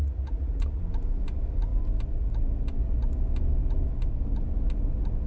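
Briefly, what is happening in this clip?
Car engine idling at a stop.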